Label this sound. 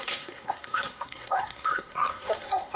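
puppy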